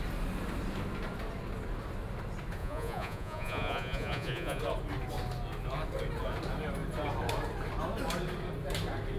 Sec., Roosevelt Rd., Da’an Dist. - Walking in the underpass
Walking in the underpass, Traffic Sound
Zoom H4n+ Soundman OKM II
Zhongzheng District, Taipei City, Taiwan, 28 June